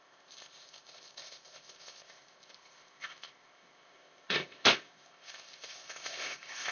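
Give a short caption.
A mail package being opened by hand: its packaging tearing and crinkling in bursts.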